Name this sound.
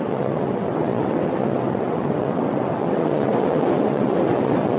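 ocean waves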